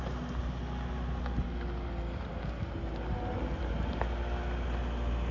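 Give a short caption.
Caterpillar 907M compact wheel loader's diesel engine running as the machine drives closer, growing steadily louder.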